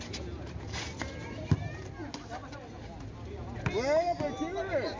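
Crowd of spectators chattering around an outdoor ecuavoley court, with one sharp knock about one and a half seconds in. From about three and a half seconds in, voices shout out louder, rising and falling in pitch.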